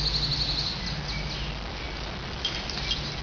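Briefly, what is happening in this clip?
Wild songbirds singing.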